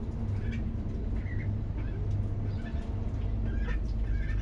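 Young white ducks giving short, scattered peeping calls as they feed at a basin of soupy food, over a steady low rumble.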